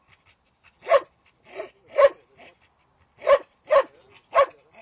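Young Posavac hound (Posavski gonič) barking at wild boar: about seven short, sharp barks at irregular intervals, some coming in quick pairs.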